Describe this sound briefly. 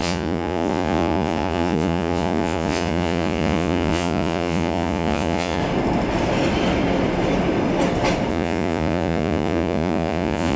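Suburban train running along the track, heard from inside its rear vestibule: a steady rumble of wheels on rails, with sharp clicks now and then.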